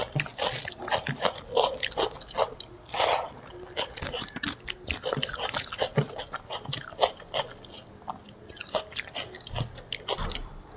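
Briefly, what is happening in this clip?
Close-miked chewing of rice and spicy fish curry eaten by hand: a continuous, irregular run of wet mouth clicks and small crunches.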